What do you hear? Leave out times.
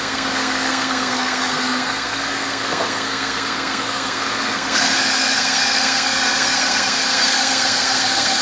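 Water-well drilling rig's engine running steadily.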